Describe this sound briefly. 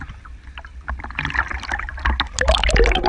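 River water moving around an underwater camera: a steady low rumble with many knocks and clicks from the current.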